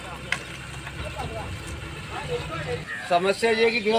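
A vehicle engine running with a low, steady rumble, with faint voices behind it. About three seconds in the rumble drops away as a loud voice starts talking close by.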